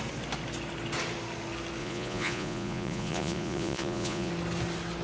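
A steady mechanical hum with a couple of held tones, and light clicks and knocks now and then, the sharpest about four seconds in.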